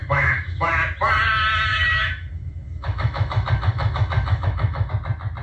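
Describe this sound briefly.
Narrowboat engine chugging steadily, heard through a television speaker.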